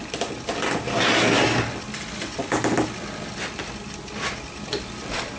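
Craft knife drawn along a metal ruler, slicing diagonally through kraft cardstock: one brief scratchy cut about a second in, with small taps and clicks from the ruler and paper being handled around it.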